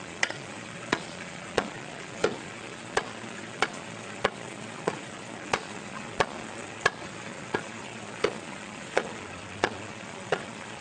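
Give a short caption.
Steel hand tamper pounding a pothole patch of pre-mixed asphalt repair material to compact it.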